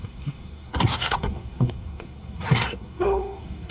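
Steel adjustment pin being worked out of a pivoting adjustable trailer hitch: scattered metal-on-metal scrapes and rattles, with a sharp metallic clink near the end.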